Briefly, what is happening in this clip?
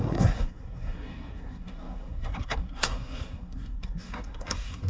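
Car engine idling with a low, steady rumble, with scattered sharp clicks and knocks over it.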